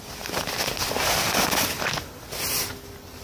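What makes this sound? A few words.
rustling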